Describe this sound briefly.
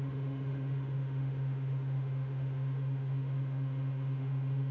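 Steady low mechanical hum of aerial ropeway machinery running while a car travels down the line.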